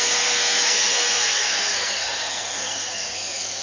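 Corded electric drill being released about a second in and winding down, its whine falling slowly in pitch. Under it runs a steady hiss from the small hot-air gun's blower.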